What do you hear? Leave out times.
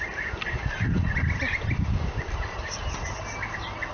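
European bee-eaters calling, a continuous chatter of short overlapping calls.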